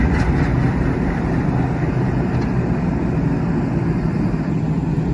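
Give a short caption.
ALCO WDM3D diesel locomotive's engine running steadily while stationary, with a deep chugging rumble.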